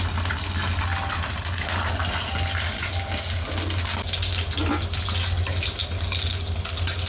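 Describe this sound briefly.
Eggs frying in hot oil in a nonstick pan, sizzling and crackling, with a metal spoon and spatula scraping and clicking against the pan as the eggs are turned.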